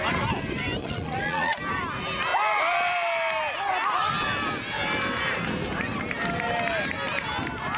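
Many high-pitched young voices shouting and calling over one another: baseball players and their team calling out on the field and from the bench.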